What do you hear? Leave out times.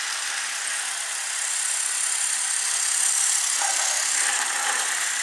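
Tyco GG1 model electric locomotive running with its freight cars on the track: a steady whir of the small motor with the rattle of wheels on rails, swelling a little as it passes close by.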